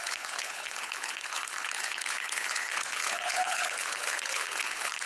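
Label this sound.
audience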